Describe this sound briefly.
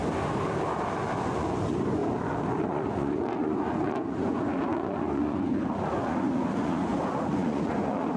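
Jet engine noise from an F/A-18 Hornet's twin jet engines during a display pass at an airshow.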